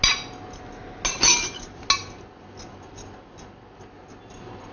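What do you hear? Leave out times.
A metal spoon scraping and tapping against a glass dish while fried onions are scraped into a stainless steel grinder jar.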